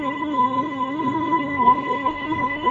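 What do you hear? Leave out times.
Steady, pure test tone from a Tram D12 CB radio's receiver, reproducing the test signal while its IF transformer T4 is tuned for maximum output. Low room hum lies under it, with a couple of faint clicks.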